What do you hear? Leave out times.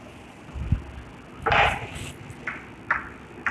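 Chalk on a blackboard.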